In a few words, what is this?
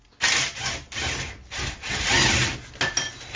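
impact wrench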